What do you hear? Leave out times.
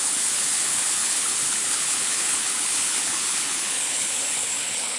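Waterfall plunging into a rock pool, a steady, unbroken rush of water.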